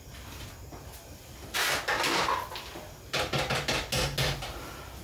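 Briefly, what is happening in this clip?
Scattered rustles and knocks of desk work: paper handled, pages of a notebook turned and small objects moved on a desk, in irregular strokes with a few louder knocks.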